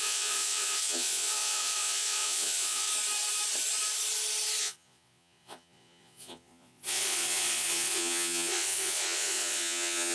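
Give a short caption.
Handheld electric angle grinder running while its sanding attachment grinds against wood: a steady motor whine over a rough sanding hiss, the whine dipping in pitch now and then as the tool is pressed harder into the work.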